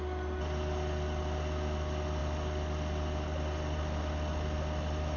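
Compact John Deere tractor's engine running steadily.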